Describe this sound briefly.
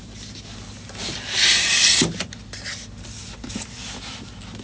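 Hardcover books being slid into a row on a bookshelf and pushed into place.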